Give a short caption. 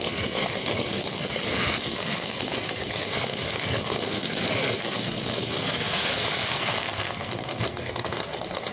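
Fireworks spraying sparks.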